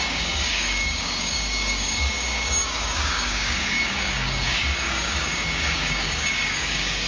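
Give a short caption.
An electric shop machine running steadily: a high, even whine over a rush of air.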